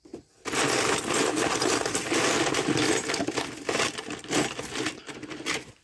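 Small metal clock parts clinking and rattling as a hand rummages through a parts box: a dense jingling clatter that starts about half a second in and tails off near the end.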